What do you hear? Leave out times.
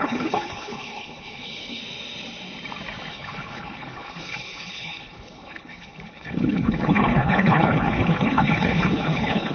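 Scuba regulator exhaust underwater.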